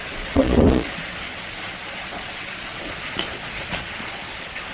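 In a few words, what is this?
room noise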